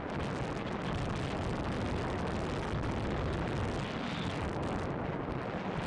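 Wind buffeting the microphone of a helmet-mounted camera on a moving mountain bike, a loud steady rush, with the knobby tyres crunching and rattling over loose gravel.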